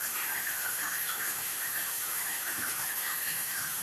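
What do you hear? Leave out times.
Steady rain falling.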